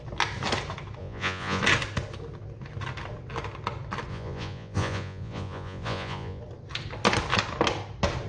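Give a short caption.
A paper food packet being handled and torn open: irregular crinkling and rustling, with sharp crackles.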